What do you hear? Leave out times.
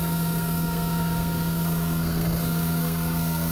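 Ranger MN-F2000 diesel vacuum street sweeper running while it sweeps, its engine and suction fan giving a steady, unchanging hum with a strong low tone over a hiss of noise.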